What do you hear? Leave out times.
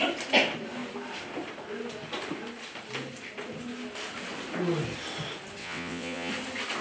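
A man talking in a small room, his voice rising and falling with short pauses.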